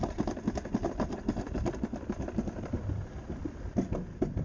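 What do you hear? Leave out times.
Summer toboggan sled running fast down a stainless steel trough track: a steady rushing rumble with frequent knocks and rattles.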